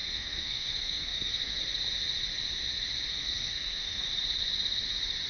牡丹鄉199縣道1.5K, Mudan Township - sound of cicadas
Beside the road, The sound of cicadas, Small highway in the mountains, Traffic sound